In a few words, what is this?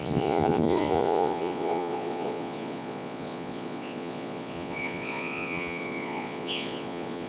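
howler monkey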